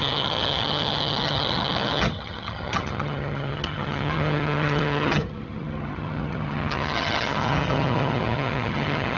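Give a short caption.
City street traffic: cars running and car horns tooting, with abrupt cuts in the sound.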